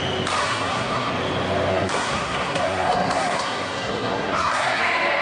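Badminton rally: rackets striking the shuttlecock in sharp smacks about a second or so apart, about five in all, with short squeaks of court shoes on the floor.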